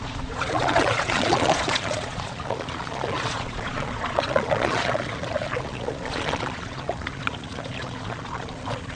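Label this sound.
kayak paddle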